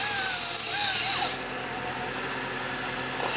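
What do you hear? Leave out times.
Valtra tractor's engine and the hydraulics of its crane-mounted Farmi 35 energy grapple running steadily, with a constant high whine. The grapple's cutting head works in repeated bursts of harsh, louder noise.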